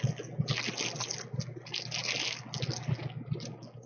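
Wiping and rustling of a paper towel against the hands, in two longer scrubbing stretches about a second in and past the two-second mark, with small clicks and taps between.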